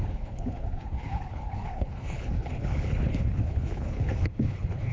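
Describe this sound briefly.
Wind buffeting the microphone as a dense low rumble, with light handling noise from the boat and rod.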